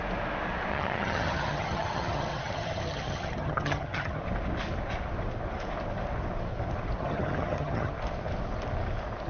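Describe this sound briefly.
Continuous riding noise from a Trek Farley 9.6 fat bike under way: rumbling road noise with wind on the microphone, steady and without a break.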